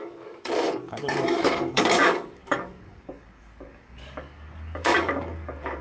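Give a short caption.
A bare hacksaw blade, held by hand, sawing through steel rebar: rapid, steady back-and-forth rasping strokes.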